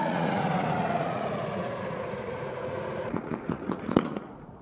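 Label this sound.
machine gun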